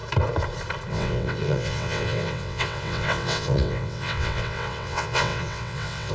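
Paper handling: pages of a thick ring binder being turned and shuffled, with scattered rustles and taps and a sharp knock about a third of a second in.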